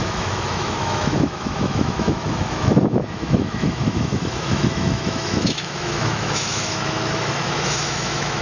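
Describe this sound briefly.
Liebherr R 926 crawler excavator's diesel engine and hydraulics running under load, with a steady whine.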